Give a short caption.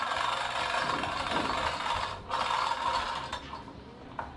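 Manual chain block (chain hoist) being worked by its hand chain.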